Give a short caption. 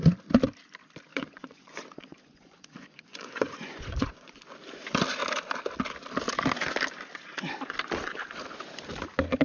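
Footsteps in rubber waders on mangrove mud, with scattered knocks and thuds.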